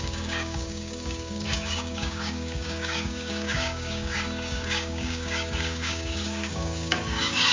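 Metal spoon stirring a simmering orange sauce in a stainless saucepan, scraping round the pan in repeated strokes, over a steady sizzle of cooking. The stirring works in the thickener as the sauce simmers.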